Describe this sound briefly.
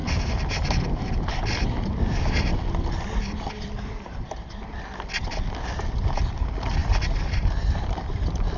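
Mountain bike ridden fast over rough dirt and grass, heard from a handlebar-mounted camera: a steady low wind rumble on the microphone with frequent rattles and knocks from the bike over bumps.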